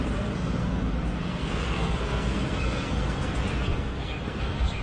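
A car driving on the highway: steady engine and road rumble with tyre noise.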